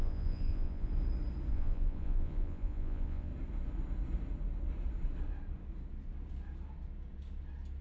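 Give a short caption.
KiHa 47 diesel railcar heard from inside the passenger cabin, rolling to a stop.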